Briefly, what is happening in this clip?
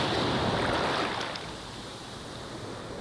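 Ocean surf.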